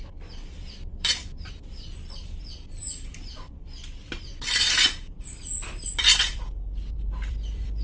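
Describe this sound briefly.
Hand trowel scooping potting soil in a clay pot.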